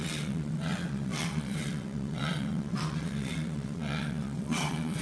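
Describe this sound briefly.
A man breathing hard from exertion during dips and pull-ups.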